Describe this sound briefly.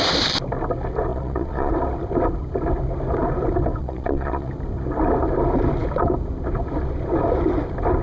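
Shallow ocean water sloshing and slapping right at the microphone at the water's surface, muffled, with irregular splashes.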